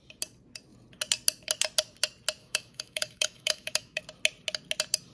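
A metal stirrer clinking rapidly against the side of a small glass beaker while iron oxide powder is mixed into oil. The quick glassy taps start about a second in and come about five a second.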